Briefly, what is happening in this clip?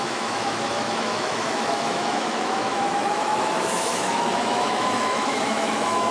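Semboku Rapid Railway 5000-series eight-car electric train pulling out of the station.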